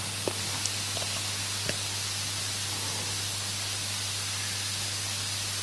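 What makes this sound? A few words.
recording hiss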